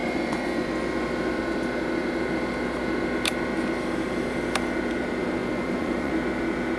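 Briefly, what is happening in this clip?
IBM PC RT 6150 running with a steady fan hum and whine.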